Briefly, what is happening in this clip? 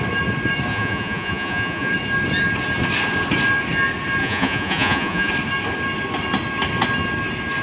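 Freight cars of a long train rolling past: a steady rumble of wheels on rail with scattered clicks and clanks from wheels over rail joints, and a steady high-pitched tone running over it.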